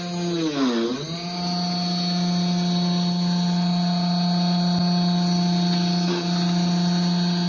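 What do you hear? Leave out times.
Small motor-spindle PCB drill with a fine bit in a brass collet chuck, running with a steady whine while holes are drilled in a circuit board.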